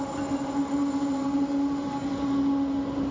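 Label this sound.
train horn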